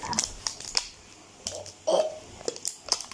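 Plastic film wrapping on a large toy egg package being picked at and pulled off by hand, giving scattered crinkles and small tearing sounds. It opens with a child's brief vocal sound that falls in pitch.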